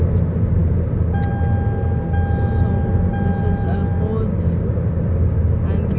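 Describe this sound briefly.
Steady road and engine rumble inside a car's cabin while driving at expressway speed.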